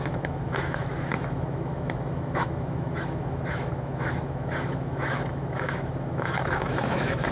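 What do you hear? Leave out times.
Arkansas Infidel knife blade slicing through a sheet of lined notebook paper.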